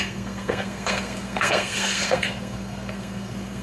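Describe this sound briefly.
A plastic rotary-tool accessory case being opened and its clear tray of bits lifted off the base.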